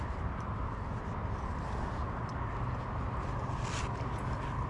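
A magnet-fishing rope being hauled in hand over hand, with faint scrapes and ticks and one brighter scrape about three and a half seconds in, over a steady low outdoor rumble.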